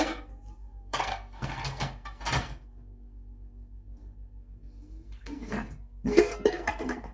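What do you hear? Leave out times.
Pots, dishes and utensils clattering and knocking in several short bursts over a steady low hum.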